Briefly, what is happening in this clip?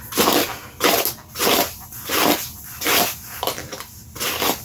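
Hairbrush dragged in quick, repeated strokes through long, wet, tangled hair.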